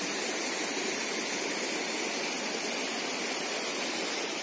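Steady rush of a fast-flowing river current, an even hiss of moving water.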